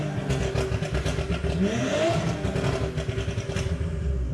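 Porsche engine revved, its note climbing sharply about two seconds in before settling, with a rapid crackle over it in the first second and a half, heard from inside the cabin.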